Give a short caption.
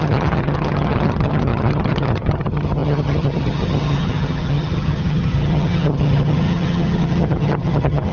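Yamaha MT-09 Tracer motorcycle riding along, its three-cylinder engine running under heavy wind rush on the microphone.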